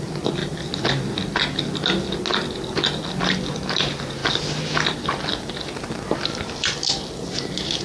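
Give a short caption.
Chewing of a soft sonho filled with guava paste (goiabada), heard as wet mouth clicks and smacks at irregular intervals.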